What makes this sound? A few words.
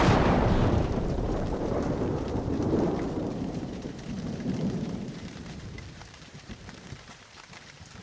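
thunderstorm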